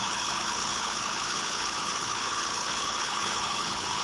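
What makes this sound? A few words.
excavator engine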